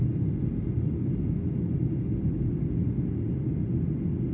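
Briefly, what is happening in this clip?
Cabin noise of a Boeing 737-800 in flight: a steady low rumble of engines and airflow heard from inside the cabin, with a faint steady hum.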